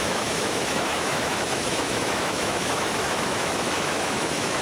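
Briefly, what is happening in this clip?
Steady rush of wind on the microphone of a camera mounted on a motorcycle being ridden at road speed.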